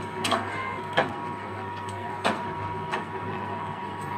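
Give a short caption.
A spatula stirring soup in a metal kadai, scraping and knocking irregularly against the pan, with two longer scrapes and several short knocks over a faint steady hum.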